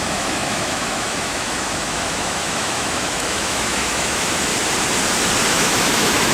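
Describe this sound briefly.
Cars driving through deep flood water on a street, tyres pushing through it with a steady rushing splash.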